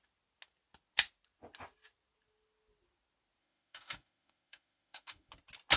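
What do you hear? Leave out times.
Hard plastic LEGO Technic parts clicking and clattering in the hands, with irregular sharp snaps as a grey battery box is handled and pressed into the model's frame.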